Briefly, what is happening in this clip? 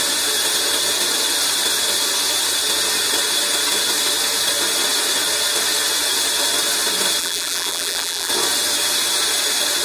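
Large wheel band saw ripping a log lengthwise.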